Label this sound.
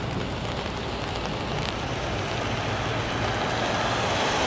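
traffic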